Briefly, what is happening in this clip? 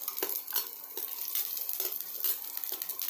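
A perforated steel skimmer scrapes and clinks against a stainless steel kadai as roasted red chillies and garlic are scooped out of the oil.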